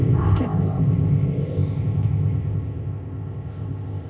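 A motor vehicle passing on the street, its low engine and tyre hum steady at first, then fading away about two and a half seconds in.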